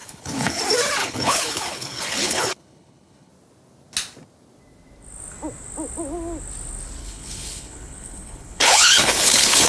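An owl hooting: a short run of wavering hoots about halfway through, over a faint steady high whine.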